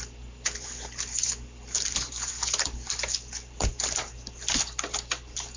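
Quick, uneven clicks of typing on a computer keyboard, in short runs.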